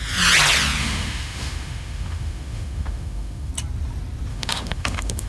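Low-level room noise with a low rumble, a soft swish about half a second in and a few faint scattered clicks.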